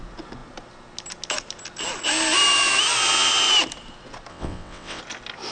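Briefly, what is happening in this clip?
Cordless drill driving a long screw through the fan ring into the wooden adapter ring.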